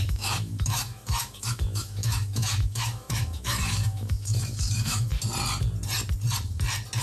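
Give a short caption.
Metal spoon scraping across the bottom of a nonstick frying pan, stirring granulated sugar into water.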